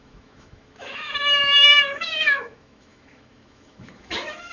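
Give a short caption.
Siamese cat meowing.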